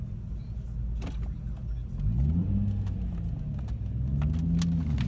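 Nissan 350Z's V6 engine heard from inside the cabin, pulling under load up a hill: a steady low note, then two revs about two seconds apart, each climbing in pitch and falling back.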